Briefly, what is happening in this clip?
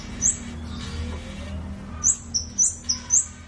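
Scarlet-headed flowerpecker (kemade) calling in quick runs of very high, thin chirps, each note a short slide in pitch, over a steady low hum.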